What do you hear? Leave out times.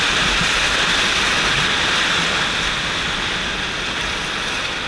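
Rushing, splashing whitewater of a class III river rapid churning around a raft, fading as the raft moves into calmer water.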